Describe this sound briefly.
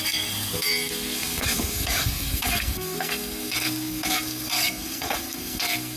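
Garlic sizzling in hot oil in a frying pan while a metal spatula stirs it, scraping and knocking against the pan in quick irregular strokes.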